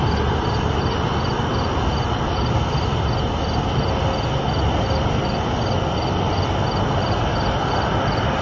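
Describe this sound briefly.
Night insects calling steadily.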